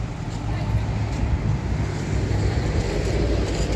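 Road traffic on a town street: a steady low rumble of cars that grows a little louder about a second in.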